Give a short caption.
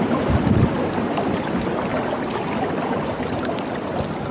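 Muddy floodwater rushing fast down a wadi channel: a steady rushing noise that slowly grows fainter.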